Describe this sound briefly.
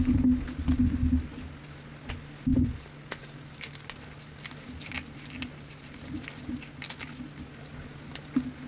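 Fingers crushing and crumbling crumbly powder bars and loose powder: a dense, irregular stream of small crunches and soft crackles.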